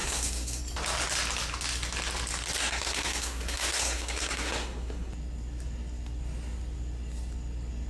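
Clear plastic zip bag crinkling and rustling as it is opened and a paracord phone tether is pulled out of it, in several rustles that stop about five seconds in, leaving a low steady hum.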